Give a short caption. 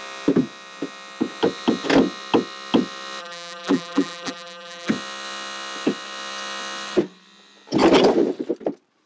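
Holmatro battery-powered hydraulic rescue cutter running with a steady electric whine while cutting through a car's roof pillar.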